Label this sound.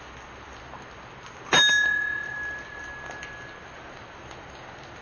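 bell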